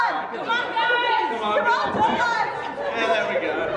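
Chatter of several people's voices overlapping, in a large room.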